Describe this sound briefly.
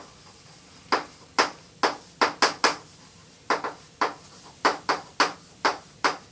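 Chalk writing on a blackboard.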